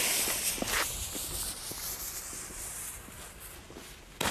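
Lit fuse of a firework cake hissing and sputtering, loudest at first and fading over a few seconds, with light footsteps. Near the end the first tube fires with one sharp bang.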